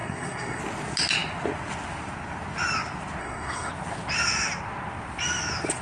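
A crow cawing several times, about a second apart. About a second in comes a sharp double click, the loudest sound: the press and release of a dog-training clicker.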